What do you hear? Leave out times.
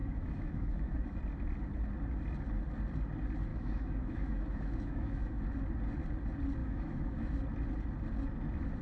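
Steady low rumbling wind noise buffeting the camera microphone while riding along a road.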